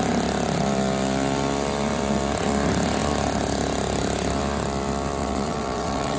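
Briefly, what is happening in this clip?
Tecumseh 3.5 hp two-stroke single-cylinder engine of an MTD Yard Machines 21-inch single-stage snowblower running hard while it throws powder snow, its note wavering up and down several times.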